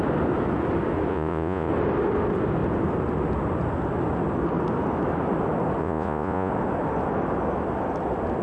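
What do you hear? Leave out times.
Boeing 767-300ER's twin jet engines at takeoff power during the takeoff roll: steady, loud jet noise that slowly fades as the airliner accelerates away down the runway.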